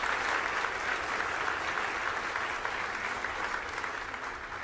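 A group of people applauding, greeting a successful first-stage cutoff and stage separation of the Electron rocket. The clapping thins and fades out near the end.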